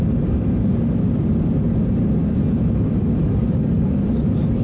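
Steady, deep cabin noise of an Airbus airliner climbing after takeoff: jet engines and rushing air, heard from a window seat over the wing.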